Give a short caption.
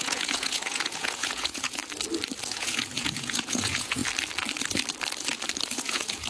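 Heavy rain pouring down, heard from the open door of a moving passenger train.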